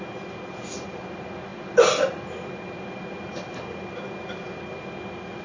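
Steady drone of a diesel railcar heard from inside the cab as the train moves slowly off from the platform, with a short, loud, sharp noise burst about one and a half seconds in.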